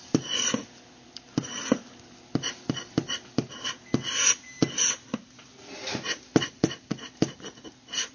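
Plastic scratcher tool scraping the coating off a scratch-off lottery ticket in short, quick strokes, about two or three a second with brief pauses.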